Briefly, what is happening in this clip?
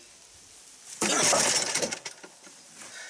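Heavy concrete slabs knocking and grinding against each other as they are laid on a loaded cart.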